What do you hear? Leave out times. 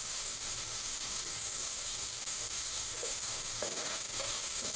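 Sliced onions sizzling in hot mustard oil in a nonstick kadai, a steady hiss.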